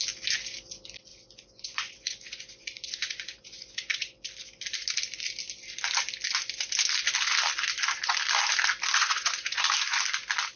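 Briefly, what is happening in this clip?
Foil wrapper of a Pokémon Sun & Moon booster pack crinkling and tearing as it is opened by hand, in two spells.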